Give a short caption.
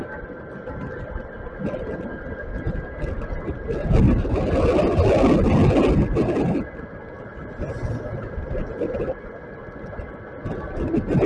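Wind buffeting the microphone of a moving e-bike's camera, with road noise from tyres on wet pavement. It comes in irregular gusts.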